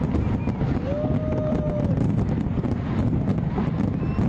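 A dense fireworks barrage: many shells bursting at once, merging into a continuous rumble with crackling throughout. A steady whistling tone is held for about a second, about a second in.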